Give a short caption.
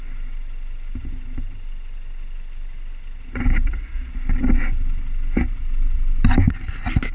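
Engine of an open-topped 4x4 running and rising and falling in revs as it crawls over a rough track, under a steady low rumble.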